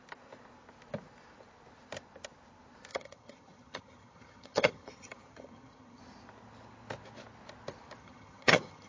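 Plastic clicks and snaps as a nylon trim removal tool pries the snap-clipped plastic trim bezel around an interior door handle off the door panel, with two louder snaps about four and a half and eight and a half seconds in.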